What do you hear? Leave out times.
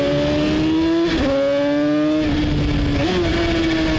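Yamaha TZ350 two-stroke twin racing engine heard on board at race pace: its note dips and climbs through the corners, with sudden steps in pitch at the gear changes.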